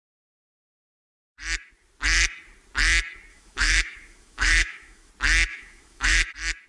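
A duck quacking: a regular series of about eight loud quacks, starting about one and a half seconds in.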